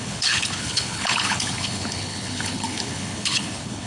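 Water splashing and dripping in a metal pot as hands work in it, in a few short separate splashes.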